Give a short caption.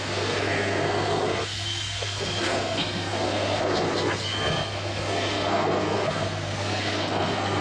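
Vacuum cleaner running steadily while its nozzle is run over a cat's fur, with a faint high whistle that comes and goes.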